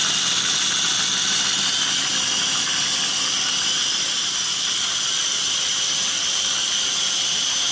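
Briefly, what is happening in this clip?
Small food processor running continuously, its blade chopping garlic cloves with capers, anchovy paste, mustard and lemon juice. It gives a steady motor whine that sags slightly in pitch as it runs.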